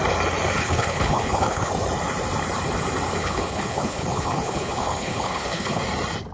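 Garden-hose spray nozzle jetting water into the soil around the buried casting: a steady, loud hiss of spraying water that cuts off suddenly about six seconds in.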